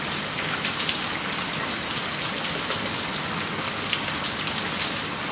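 Steady rain falling, soft and even, with light ticks of individual drops.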